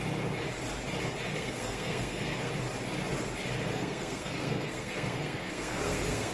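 Allis-Chalmers 180 pulling tractor's engine running loud through a straight vertical exhaust stack at its first start after modifications. It eases off slightly near the end.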